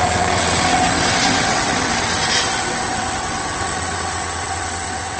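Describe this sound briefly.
EMD GT22 diesel-electric locomotive pulling away with a passenger train.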